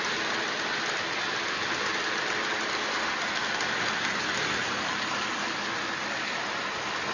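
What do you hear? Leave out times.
Lionel model trains running on three-rail track: a steady whirring rumble of wheels and motors, with a faint hum under it.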